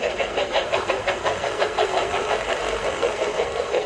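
Steam locomotive chuffing, a quick even run of puffs about five a second, for a small tank engine on the move.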